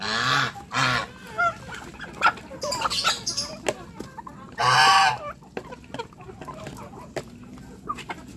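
A goose honks loudly several times, loudest just after the start and about four and a half seconds in, among a feeding flock of poultry. Beaks tick and tap as the birds peck feed off concrete.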